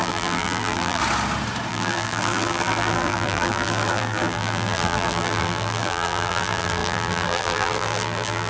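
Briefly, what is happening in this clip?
Walk-behind brush mower's small petrol engine running steadily under load while its cutter chops through thick, dry weed stalks, with continual crackling and snapping that swells and eases in waves.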